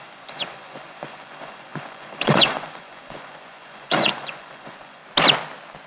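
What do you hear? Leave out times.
Oystercatcher chick peeping from inside its cracked egg as it hatches.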